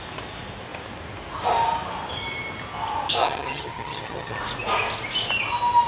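Birds chirping in short high bursts, several times in clusters, with a few voices in the background.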